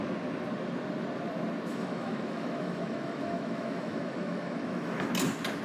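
New York City subway train running through a station with a steady rumble of wheels and motors, and a brief loud hiss about five seconds in.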